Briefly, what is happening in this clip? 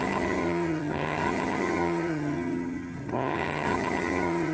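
Honda Varadero 125's V-twin engine with an aftermarket LeoVince silencer, revved at standstill.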